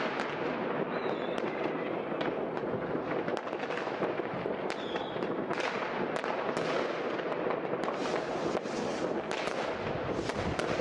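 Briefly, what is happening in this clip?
Many distant fireworks and firecrackers going off at once across a city: a steady crackling din with frequent sharp bangs on top of it, and now and then a short rocket whistle.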